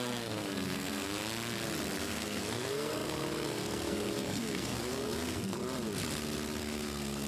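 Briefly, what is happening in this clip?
Several four-cylinder demolition derby cars' engines running at once, repeatedly revving up and dropping back, their pitches overlapping.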